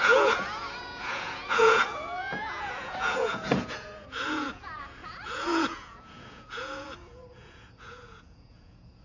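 A man gasping and panting heavily, a voiced moan on each breath, about one breath a second, growing weaker and dying away near the end.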